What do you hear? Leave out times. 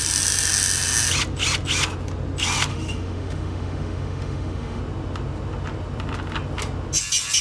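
Cordless drill running in repeated short bursts, with clicks and clatter from tool work on the truck's body.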